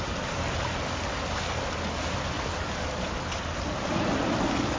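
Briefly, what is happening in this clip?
Passing general cargo ship's engine as a steady low drone, over wind on the microphone and the wash of water.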